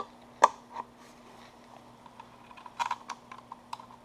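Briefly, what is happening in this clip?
Irregular light clicks and clinks of parts being handled as an oil pickup tube is fitted onto an aluminum upper oil pan.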